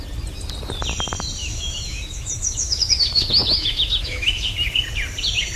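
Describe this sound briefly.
Songbirds singing and chirping almost without pause, with many quick high calls and repeated falling runs of notes, over a low rumble.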